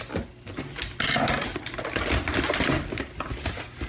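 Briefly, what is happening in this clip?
Scissors snipping and cardboard toy packaging being handled as an action figure is cut free of its box.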